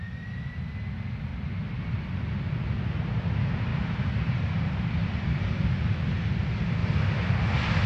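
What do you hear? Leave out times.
Boeing 767-400ER's twin turbofan engines at takeoff power during the takeoff roll.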